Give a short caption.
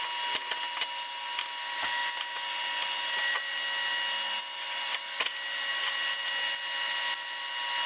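Rapid clicks and clatter of small metal parts and hand tools being handled on a steel workbench, over a steady high whine.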